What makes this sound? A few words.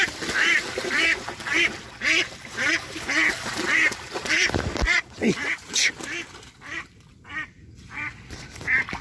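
duck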